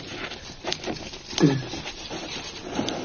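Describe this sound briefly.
Small wood cooking fire under a pot: a few sharp clicks and pops.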